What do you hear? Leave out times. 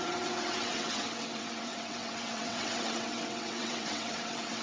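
7.5 kW three-phase hammer mill and its transport fan running steadily, with a whine of several fixed tones over a rushing noise.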